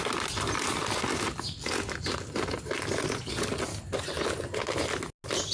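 Black plastic polybags crinkling and rustling as a hand presses and firms moist potting soil around lemon seedlings, in quick irregular bursts.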